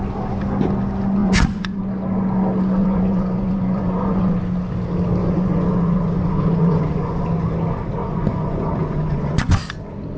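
Power staple gun firing staples through the edge of artificial turf into the border: one sharp shot about one and a half seconds in, and a quick double shot near the end. A steady low hum runs underneath.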